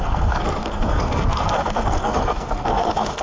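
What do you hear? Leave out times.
Mountain bike rolling over a loose, rocky dirt trail: knobby tyres crunching over stones and the bike rattling with a steady run of small clatters, while wind rumbles on the microphone.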